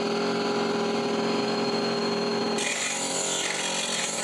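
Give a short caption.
Electric bench grinder running, its stone wheel grinding the steel bevel of a flat woodcarving chisel with a steady hissing rasp.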